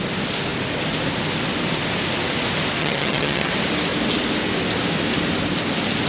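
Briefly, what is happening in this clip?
Heavy tropical rain falling steadily, with a faint low steady hum underneath.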